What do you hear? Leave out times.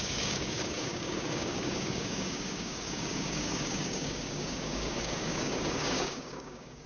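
Automatic car wash heard from inside the car: water spray and rotating brushes scrubbing over the windshield and body, a loud steady rushing.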